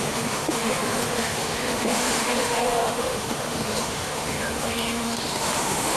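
Honeybees humming faintly over an open hive, with a few light clicks as a metal frame grip takes hold of a wooden frame.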